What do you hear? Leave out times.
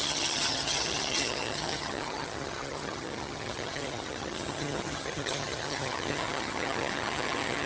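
Steady outdoor background noise with low wind rumble on the microphone and a few soft handling bumps.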